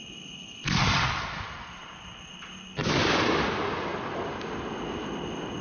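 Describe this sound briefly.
5-inch canister aerial firework shells going off in succession.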